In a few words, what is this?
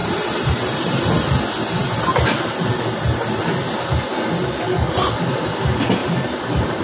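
gas torch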